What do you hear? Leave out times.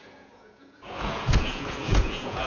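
Heavy blows landing on a body.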